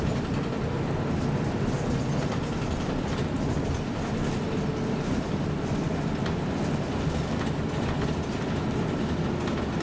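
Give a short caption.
City route bus driving, heard from inside the cabin: steady engine and road noise.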